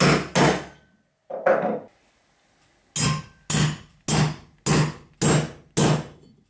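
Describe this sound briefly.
Hammer striking a hand-held punch through thin brass sheet on a wooden block, raising the teeth of a grater.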